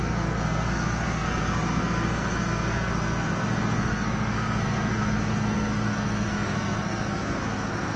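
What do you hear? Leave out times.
The air-cooled Deutz diesel engine of an Otokar M-2000 midibus running loud, heard from inside the cabin, with a steady high whine above the engine drone.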